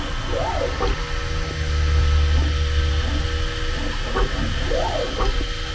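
Bambu Lab P1P 3D printer printing its K-value calibration lines: the stepper motors whine, rising and falling in pitch as the toolhead speeds up and slows down along a line, over a steady low hum.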